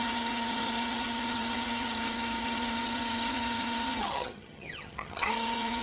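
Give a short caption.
Electric motor of a shop press humming steadily in four long runs, two pairs of runs with short gaps, each run winding down with a falling pitch as it is switched off, while new bushings are pressed into MGB rocker arms. A few sharp metal knocks come between the runs.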